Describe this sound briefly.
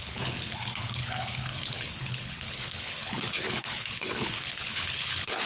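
Onion, garlic and ginger sizzling in hot oil in a metal wok, stirred with a metal spoon that scrapes and clinks against the pan many times.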